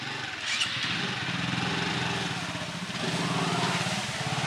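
Small single-cylinder engines of a Hero Splendor motorcycle and a Hero Maestro scooter running under load as they are ridden over a heap of paddy straw, threshing the grain with their wheels. The engine note revs up about half a second in, eases briefly past the middle, then rises again with a pulsing beat.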